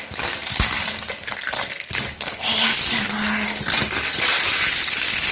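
Debris of flaking paint chips and broken bits crunching and grinding underfoot on a littered floor: a dense crackle full of sharp clinks and snaps.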